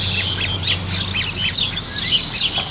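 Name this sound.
grebe chick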